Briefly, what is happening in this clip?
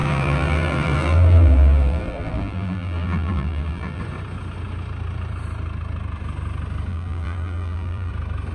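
New Holland Dabung 85 tractor's diesel engine running under load as it pushes soil with its front blade.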